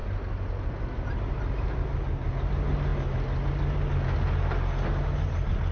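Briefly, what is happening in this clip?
Road traffic crossing a railway level crossing: cars and heavy lorries rumble past, their tyres knocking over the rails.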